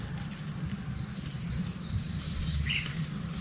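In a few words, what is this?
bird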